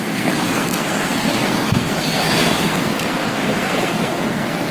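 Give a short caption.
Wind and sea-water noise at sea, in three separate takes, each starting and stopping abruptly. The last take is louder, with a steady low hum under gusts of wind on the microphone.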